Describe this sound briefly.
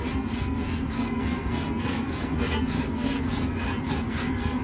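Propane forge burner running with a steady drone.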